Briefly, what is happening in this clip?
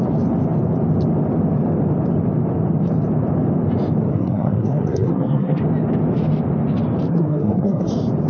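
Steady in-flight cabin noise of a jet airliner, an even, unbroken hum and hiss of engines and airflow. Faint scattered crinkles and clicks come through it as a foil lid is peeled off a small cup.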